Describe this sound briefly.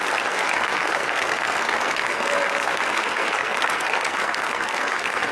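A large audience applauding, starting abruptly and going on steadily and at length.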